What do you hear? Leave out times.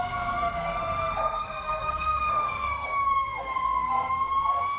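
Several fire truck sirens sounding at once as the trucks drive past, their slow rising-and-falling wails overlapping.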